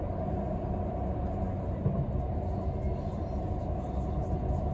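Steady rumble of a moving passenger train heard from inside the carriage: wheels running on the track at speed.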